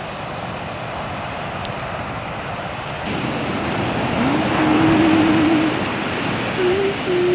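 Ocean surf breaking and washing up a sandy beach, a steady wash of noise that swells about halfway through as a wave breaks close in. Over it in the second half, a thin wavering tone comes and goes.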